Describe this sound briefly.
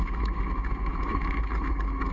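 Steady rushing and rumbling of a fat bike riding down packed snow, heard through a handlebar-mounted action camera: wind on the microphone and the wide knobby tire rolling over the snow, with a hum that wavers with speed.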